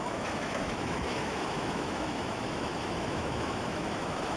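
Steady wash of shallow surf and water churning around wading legs, with one sharp knock a little under half a second in.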